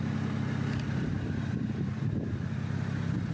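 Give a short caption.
BMW 3 Series sedan's engine idling steadily.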